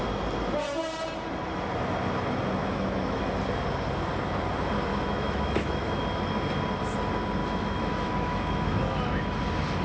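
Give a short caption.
Class 59 diesel locomotive 59201, its EMD two-stroke V16 engine running under power as it hauls a train past, with the coaches rolling by behind.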